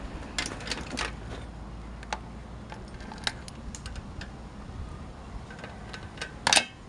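Scattered metallic clicks and clinks from the coupling of a miniature railway tank wagon being worked with a wooden stick, with one louder clank about six and a half seconds in.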